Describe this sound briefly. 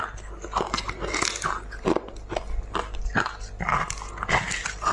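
Close-miked biting and chewing of a block of purple crushed ice: dense, irregular crunching and crackling as the frozen crystals break between the teeth. A steady low hum runs underneath.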